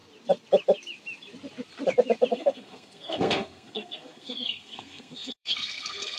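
Chickens clucking in short runs of quick clucks, with a longer, harsher call about three and a half seconds in, and small birds chirping high above them. Near the end the sound cuts suddenly to a steadier high-pitched background.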